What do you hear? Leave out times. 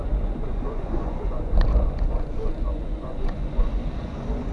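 Moving car heard from inside the cabin on a wet road: a steady low engine and road drone with tyre hiss, shifting in level a few times, and a few light clicks.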